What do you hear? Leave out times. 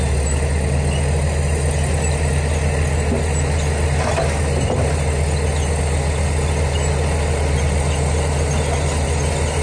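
Heavy diesel earthmoving machinery running steadily.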